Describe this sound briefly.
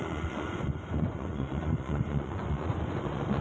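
Wind rushing and buffeting against the microphone of a moving motorcycle, with the bike's engine and road noise running underneath. The low gusts come and go.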